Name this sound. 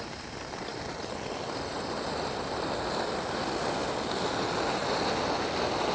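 fountain firework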